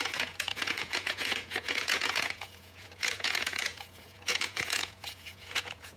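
Fingernails tapping and scratching on a tub of body cream for ASMR. A fast flurry of crisp taps and scratches runs for about three seconds, then a few scattered taps follow.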